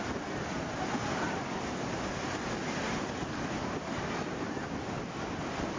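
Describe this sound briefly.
Steady wind buffeting the microphone over the wash of the sea, with a jet ski's engine faint beneath it.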